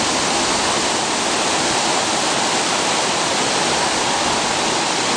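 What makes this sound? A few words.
water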